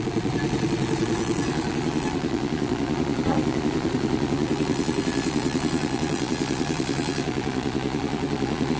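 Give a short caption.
Sawmill machinery running: a steady engine drone.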